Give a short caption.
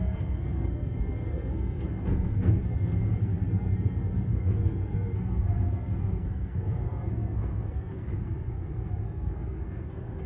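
Hankyu Kyoto Line electric train running, heard from inside the front car: a steady low rumble with clicks of wheels over rail joints.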